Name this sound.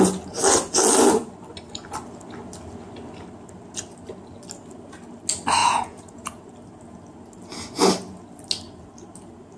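slurping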